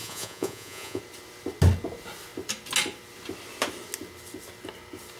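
Rummaging through objects while searching for a flashlight: scattered clicks and knocks of things being moved and set down, the loudest a sharp knock about two seconds in.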